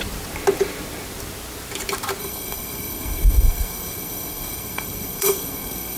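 A few light clicks and taps of multimeter test probes being handled and pressed against the pins of a tube socket, with one sharper click about five seconds in and a soft low bump about three and a half seconds in.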